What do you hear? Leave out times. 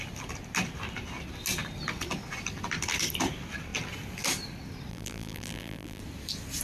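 Cats feeding: scattered sharp clicks and taps throughout.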